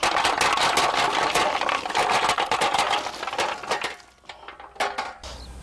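Chopped goat trotters sliding out of an aluminium bowl into a pot, a dense clattering of bone pieces on metal. The rattle dies away about three and a half seconds in, leaving a few stray clinks.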